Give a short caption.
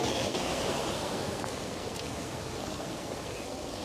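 Ocean surf washing and breaking against the rocks of a shoreline.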